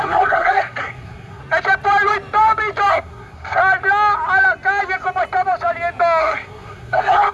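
A man's voice shouting through a megaphone, loud and harsh, in short phrases with brief pauses, over a low murmur of the crowd.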